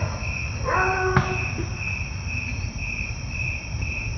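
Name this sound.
animal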